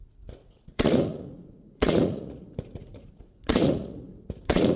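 Four rifle shots from a scoped AR-15-style carbine, fired in two pairs about a second apart. Each shot is a sharp crack with a short echo trailing off.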